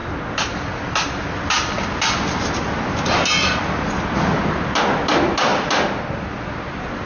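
Hammering on framing being added to secure sheathing: four sharp, evenly spaced blows, a short scraping rattle in the middle, then four quicker blows.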